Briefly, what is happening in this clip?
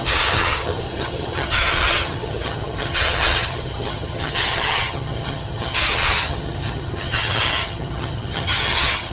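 Union Pacific steam locomotives, the 844 and the Big Boy, working past under heavy exhaust.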